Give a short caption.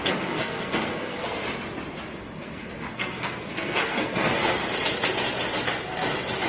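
Demolition excavator tearing into a building: its engine running under a dense, continuous crunching and clattering of breaking debris.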